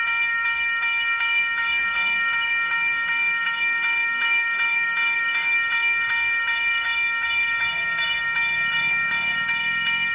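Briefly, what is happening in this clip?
Railroad grade-crossing warning bell ringing on and on in a steady, rapid, even dinging: the signal that a train is approaching and the gates are down.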